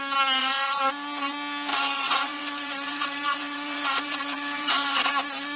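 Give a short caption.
Craftsman cordless oscillating multi-tool running, its blade buzzing as it trims torn drywall edges and staples along a wall stud.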